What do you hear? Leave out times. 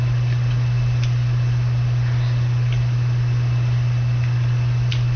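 A steady low hum throughout, with a few faint clicks and crinkles of thin aluminium soda-can petals being bent back by hand.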